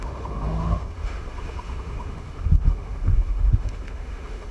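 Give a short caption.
Sea water rushing and splashing along the side of a moving sportfishing boat, close to the waterline, over a low rumble from the boat.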